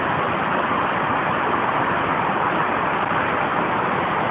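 Steady rushing of a shallow stream running over rocks.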